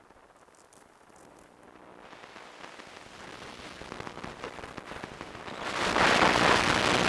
Sound effects > Objects / House appliances
Electromagnetic field recording of Elektron Digitakt 2 by using a pickup coil and Zoom h1n. Electromagnetic Field Capture: Electrovision Telephone Pickup Coil AR71814 Audio Recorder: Zoom H1essential
electromagnetic, coil, laptop, noise, field, electric, electrical, pick-up, elektron, Dikitakt, pickup, field-recording, magnetic